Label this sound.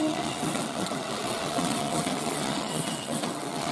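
train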